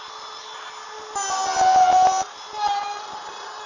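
Cordless palm router running with a steady whine, cutting a groove into three-quarter-inch plywood along a straight edge; it grows louder for about a second partway through as the bit bites into the wood, and swells briefly again near the end.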